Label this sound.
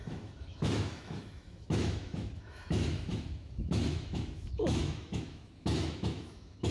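thumps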